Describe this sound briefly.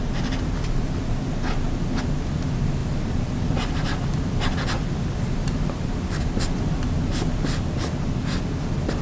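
Sharpie felt-tip marker drawing on paper: faint, short, irregular scratching strokes of the tip across the sheet.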